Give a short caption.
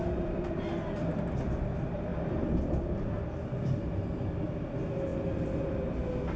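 Steady running noise heard from inside a moving tram: wheels rolling on the rails and a low rumble, with a faint electric motor whine that drifts slowly in pitch.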